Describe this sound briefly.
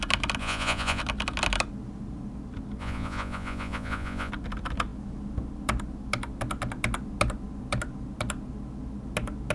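Typing on a HyperX Alloy Elite 2 mechanical keyboard with HyperX Red linear switches: a fast, dense run of key clacks with two short pauses.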